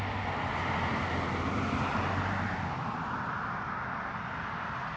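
Road traffic: a vehicle running past with a low engine hum, swelling about two seconds in and then easing off.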